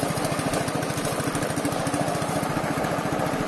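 Small single-cylinder petrol engine running steadily with a rapid, even putter.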